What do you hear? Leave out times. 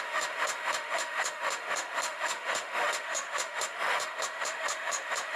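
Hand hammer forging a red-hot knife blank on a steel anvil.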